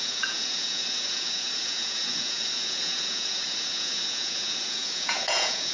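A steady faint hiss, then near the end a sharp glass clink as the glass petri dish lid is set down on the streaked agar plate.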